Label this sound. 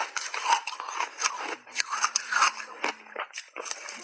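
ice chewing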